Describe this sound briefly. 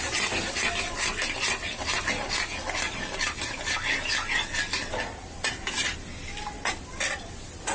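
A metal spatula and spoon scraping and clinking in a small steel kadhai as hot milk is stirred into caramelised sugar.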